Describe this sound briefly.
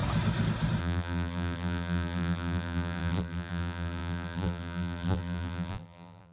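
Datsun 240Z's L28 straight-six running roughly.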